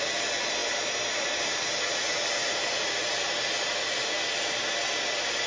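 A small handheld craft heat tool runs steadily, its fan blowing hot air onto plastic heat-shrink tubing to shrink it.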